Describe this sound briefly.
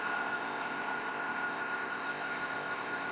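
A handheld gas leaf blower starts and revs up to a steady high-speed run, blowing into the turbocharger intake of a homemade twin-spool turboshaft engine to spin it for starting.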